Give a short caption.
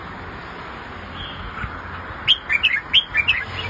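Red-whiskered bulbul singing.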